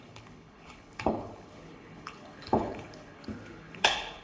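Chicken pieces in a thick curd-and-spice tandoori marinade being stirred with a spoon and worked by hand in a bowl: several separate wet squelches and spoon scrapes against the bowl, about a second apart, with two close together near the end.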